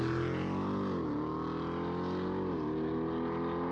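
Jeep Grand Cherokee Trackhawk's supercharged V8 at full throttle on a drag launch. The pitch climbs through each gear, with upshifts about a second and a half and two and a half seconds in.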